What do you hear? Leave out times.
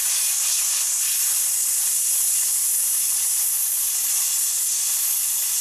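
Handheld sandblaster blasting rust off a steel car door panel: a loud, steady hiss of compressed air and abrasive grit, with a faint steady low hum underneath.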